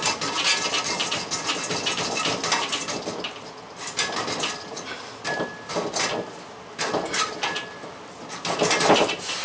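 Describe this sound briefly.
Hacksaw cutting through a white PVC water pipe in rapid back-and-forth strokes.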